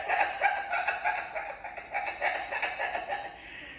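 A woman laughing: a long run of quick laugh pulses that trails off near the end.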